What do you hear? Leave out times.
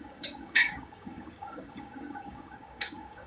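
Close-up eating sounds of dal and rice: scattered sharp clicks and smacks.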